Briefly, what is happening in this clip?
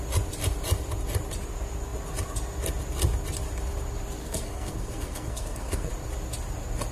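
Small carving knife paring thin shavings off a wooden popsicle stick: faint, irregular clicks and scrapes of the blade cutting the wood.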